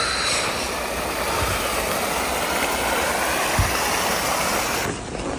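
Shallow creek running over rocks, a steady rushing of water that drops away suddenly about four and a half seconds in, with a soft low thump near three and a half seconds in.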